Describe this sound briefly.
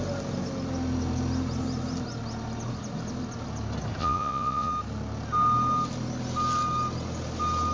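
JCB 3CX backhoe loader's diesel engine working, its level rising and falling.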